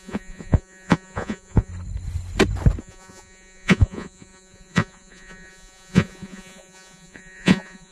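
Iron digging bar jabbed repeatedly into a post hole, each stroke a sharp thud into soft soil, about a dozen strikes that come quickly at first and then slow to about one every second and a half. Insects buzz steadily underneath.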